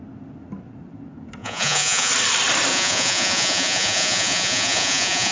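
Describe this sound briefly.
Tap water pouring from a faucet into a plastic measuring jug.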